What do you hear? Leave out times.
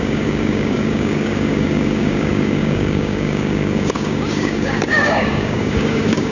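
Tennis rally on grass.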